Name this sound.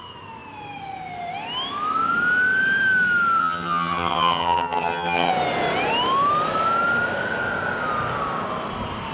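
siren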